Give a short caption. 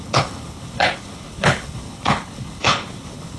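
Bubbles of a silicone pop-it fidget toy being pressed through one by one.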